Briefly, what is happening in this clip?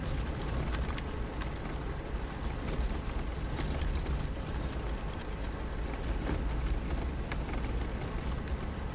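Suzuki Jimny driving slowly along a dirt track: a steady low engine rumble with tyre and body noise, a few faint knocks here and there.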